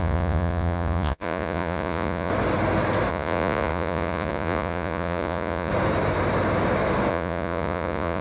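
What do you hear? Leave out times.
Diesel engine of a John Deere tracked knuckleboom log loader running steadily under load as it handles and loads logs onto a log truck.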